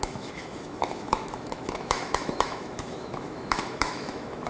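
Metal spoon scraping an egg yolk out of a small plastic cup over a mixing bowl: a run of light, irregular clicks and ticks.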